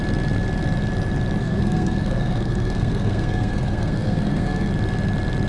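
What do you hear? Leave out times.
Helicopter in flight: steady engine and rotor noise with a constant high-pitched turbine whine over it.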